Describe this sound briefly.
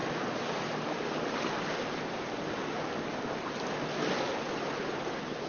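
Steady rushing of waves and moving water.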